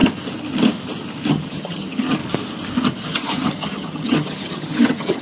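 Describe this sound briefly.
Horse munching hay.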